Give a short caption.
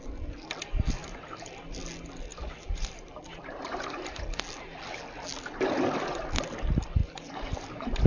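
Choppy, wind-driven water lapping and slapping against a fishing boat's hull, with wind buffeting the microphone in low thumps and the faint steady hum of the electric trolling motor underneath.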